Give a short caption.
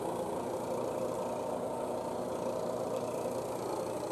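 Robinair RG3 refrigerant recovery machine's compressor humming steadily as it pumps R134a refrigerant out of a car's air-conditioning system into a recovery tank.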